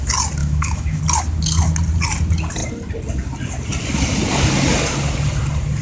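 Dog chewing and smacking its lips on sticky food, short wet clicks about twice a second, as the food sticks to the roof of its mouth. About three and a half seconds in, a rush of wind on the microphone covers it, over a low steady hum.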